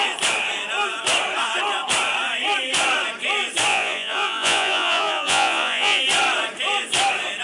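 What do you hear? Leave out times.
A crowd of bare-chested men doing matam.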